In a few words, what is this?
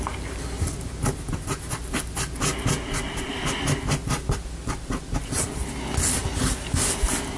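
painting strokes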